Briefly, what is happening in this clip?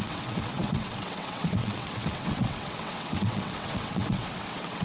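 Rain beating on a car, heard from inside the cabin, as the windshield wipers sweep back and forth.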